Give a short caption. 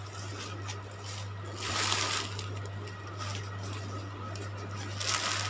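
A low, steady hum.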